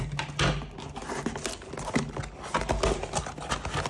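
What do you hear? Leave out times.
Scissors cutting through packing tape and cardboard on a shipping box.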